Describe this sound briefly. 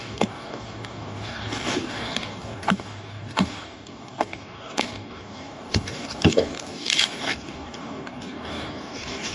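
Batoning pine into kindling: a wooden baton knocking on the spine of a large fixed-blade knife at irregular intervals, with the crack and tearing of the pine as splits come away.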